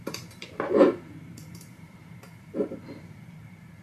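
Camera cage being slid onto and fitted around a Sony a7c mirrorless camera body: a few light hard clicks and knocks, the loudest about a second in and another near the three-second mark.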